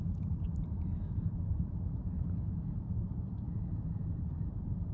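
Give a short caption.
Steady low rumble of a car, heard from inside the cabin.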